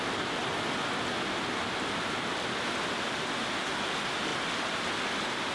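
Heavy rain falling, a steady even hiss that starts suddenly and holds level throughout.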